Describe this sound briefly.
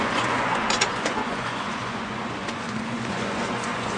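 Scattered sharp metallic clicks and clinks of a wrench and hands working the band saw's upper blade guide bracket.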